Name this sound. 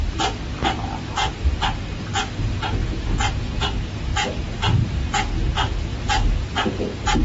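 clock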